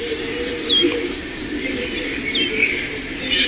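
Wild birds calling: a few short high chirps and quick downward-sliding whistles, over a steady lower background sound.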